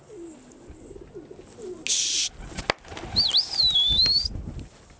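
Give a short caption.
A flock of young domestic pigeons cooing softly.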